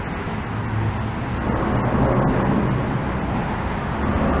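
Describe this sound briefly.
Steady road traffic noise.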